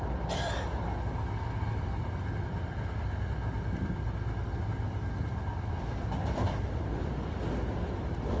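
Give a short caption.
Hankyu 1300 series electric train running at speed, heard from inside the car: a steady rumble of wheels on rail under a steady whine from the Toyo IGBT inverter-driven motors.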